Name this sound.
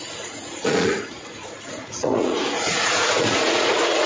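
cooking food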